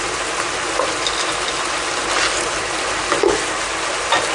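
Minced meat and onions frying in a pan with a steady sizzle, broken by a few sharp pops; the loudest pop comes about three seconds in.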